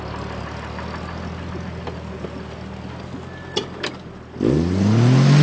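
Off-road SUV engine running low and steady, then revving up about four and a half seconds in and easing off again while driving through a dirt trench obstacle. A couple of short clicks come just before the rev.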